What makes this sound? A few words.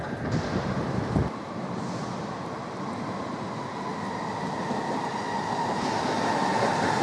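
electric train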